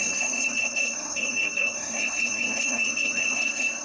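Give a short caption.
KingSong KS-14C electric unicycle sounding its warning alarm.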